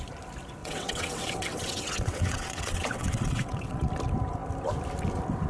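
Water trickling and splashing from a hand-pumped water jug's tube onto raw whole chickens in a plastic tub as they are rinsed and rubbed by hand. The splashing starts about a second in.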